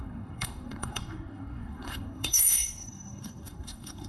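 Steel open-end spanner clicking lightly on a small nut as the potentiometer nut on a circuit board is loosened. About two and a half seconds in comes a sharp metal clink that rings briefly as a metal piece is set down on the hard surface.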